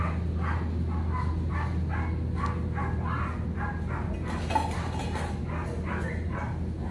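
Puppies yipping and barking in short repeated calls, a few each second, over a steady low hum, with one sharp clink about four and a half seconds in.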